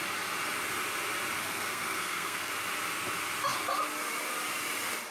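Hairdryer blowing steadily on a loud setting, a constant rushing hiss, switched off near the end.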